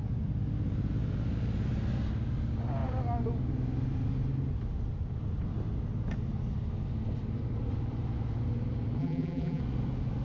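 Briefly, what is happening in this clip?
Suzuki Intruder cruiser motorcycle's engine running steadily at cruising speed, heard from the saddle over constant wind and road noise.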